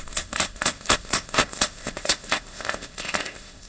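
A deck of tarot cards being shuffled by hand: a quick run of crisp card clicks, about five a second, thinning out in the second half.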